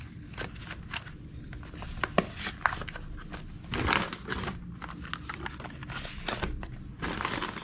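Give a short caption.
Cardboard cartridge boxes of 7.62x39 ammunition being handled and packed tightly into a steel .50 cal ammo can. Cardboard scrapes and rustles as boxes slide against each other, with a few sharp knocks.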